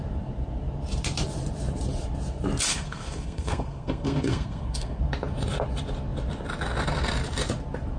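Paper rustling and a few sharp clicks as a disc-bound planner page is handled and lifted off its discs, then scissors snipping a paper sticker tab near the end.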